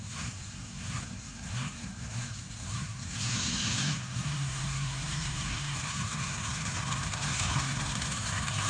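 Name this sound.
monster truck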